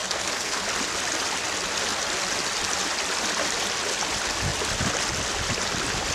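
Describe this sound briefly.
Strong wind blowing over a field of silver grass: a steady rushing hiss.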